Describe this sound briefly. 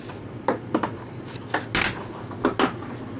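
A Lucas wiper drive cable, with its spiral-wound wire rack, being handled on a plywood bench.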